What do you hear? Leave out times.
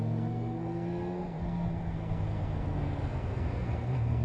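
Suzuki Bandit 600 inline-four motorcycle engine under way, its revs rising and falling repeatedly as the rider accelerates out of bends and rolls off into them.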